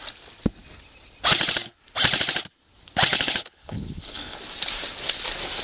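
Airsoft rifle firing three short full-auto bursts of about half a second each, the rapid shots close and loud. Footsteps and rustling through tall grass follow.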